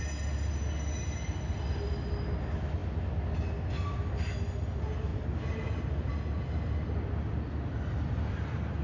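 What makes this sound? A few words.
freight train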